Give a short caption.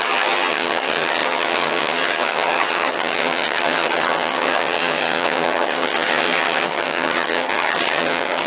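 Many fireworks rockets and firecrackers going off at once, a dense, unbroken crackle of bangs and pops.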